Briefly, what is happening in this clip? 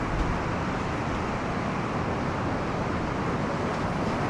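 Steady wash of ocean surf breaking on a rock shelf, with a low rumble of wind on the microphone.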